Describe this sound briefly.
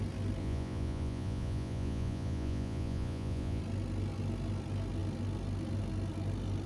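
Laser cutter running while contour-cutting a print-faced MDF panel: a steady mechanical hum and whir, unchanged throughout.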